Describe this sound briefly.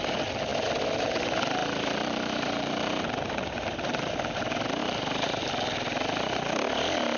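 Dirt bike engine running hard, heard close up from on board, its pitch rising and falling continually as the throttle is opened and closed over rough ground.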